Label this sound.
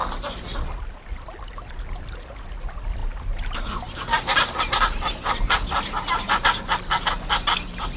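pigeon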